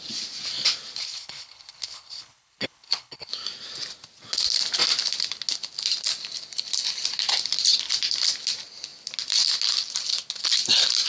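Foil wrapper of a Battle Spirits trading-card booster pack crinkling and tearing as it is worked open by hand. It is quiet for the first few seconds, then dense crackling from about four and a half seconds in.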